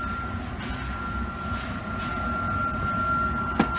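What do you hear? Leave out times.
Beseler shrink-wrap bundler and heat-shrink tunnel running: a steady machine hum with a constant high-pitched whine and a low rumble. Several short hisses break in.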